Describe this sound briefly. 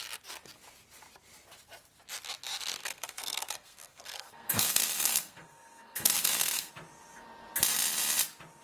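Electric arc welding on a small steel part in a vise, done in short runs.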